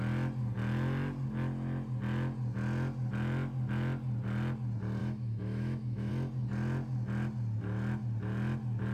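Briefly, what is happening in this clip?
Chevrolet Silverado pickup's engine bouncing off the rev limiter during a chained-down burnout.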